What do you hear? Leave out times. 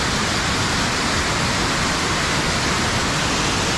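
A fast mountain river rushing over white-water rapids: a steady, loud rush of water.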